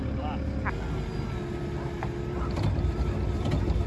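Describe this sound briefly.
Diesel engine of a Merlo P27.6 Plus compact telehandler running steadily.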